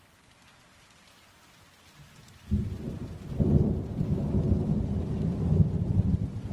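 Thunderclap breaking suddenly about two and a half seconds in and rolling on as a long low rumble that slowly fades, over a steady faint hiss of rain.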